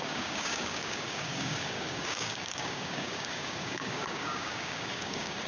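Soft rustling in dry leaf litter in a few short bursts, then two sharp snaps or clicks close together about three and a half seconds in, over a low steady hiss of quiet woodland.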